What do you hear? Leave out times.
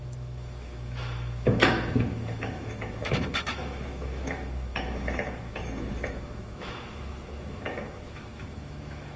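Metallic clacks and clicks from the shift mechanism of an open 2015 Polaris Scrambler 1000 transmission as the shift lever is worked by hand through the gears.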